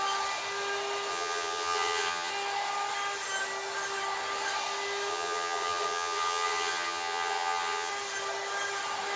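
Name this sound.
router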